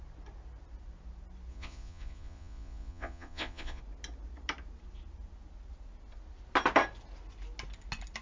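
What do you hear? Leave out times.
A hand-lever grease gun rigged as a pump is worked to force hydraulic pressure into a seized brake caliper, giving scattered metallic clicks and clinks.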